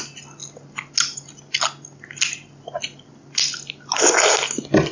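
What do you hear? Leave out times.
Close-miked eating sounds of a person chewing soft grilled stingray and steamed rice: wet chewing, lip smacks and mouth clicks, coming in quick irregular bursts with brief pauses.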